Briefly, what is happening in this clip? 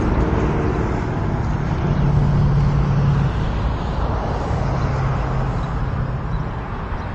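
Outdoor traffic noise: a motor vehicle's low engine hum over a steady rush that slowly fades away.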